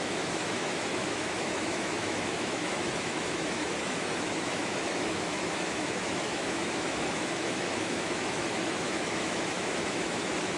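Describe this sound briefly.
Rain falling steadily: an even, unbroken hiss with no single drops or other sounds standing out.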